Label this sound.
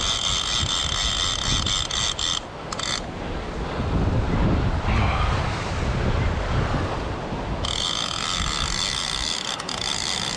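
fishing reel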